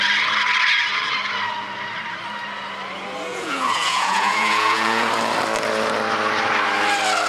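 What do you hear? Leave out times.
Drift cars' engines revving hard, the pitch climbing and dropping again and again as they slide sideways through a corner, with tyres skidding and squealing.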